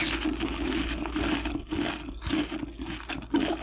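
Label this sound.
eating crunchy food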